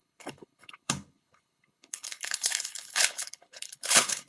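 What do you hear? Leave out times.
Foil wrapper of an Upper Deck hockey card pack being torn open and crinkled by hand.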